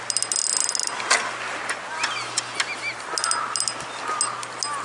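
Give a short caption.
Small handling noises from a rod and spinning reel: scattered sharp clicks.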